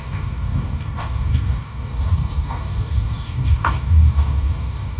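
Garden ambience: an insect keeps up a steady high-pitched drone while a bird gives a short burst of quick chirps about two seconds in. A single sharp click comes just before four seconds, over a low rumble.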